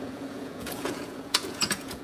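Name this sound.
coffee maker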